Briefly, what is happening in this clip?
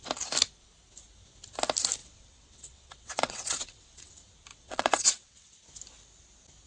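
Glossy slime being worked by hand, crackling and popping as it is stretched and squeezed.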